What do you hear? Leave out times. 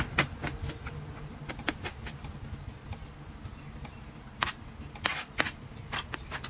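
Chef's knife chopping garlic on a plastic cutting board, the blade tapping the board in quick rhythmic runs.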